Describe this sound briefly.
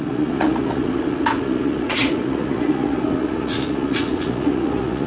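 A steady mechanical hum with a constant low tone.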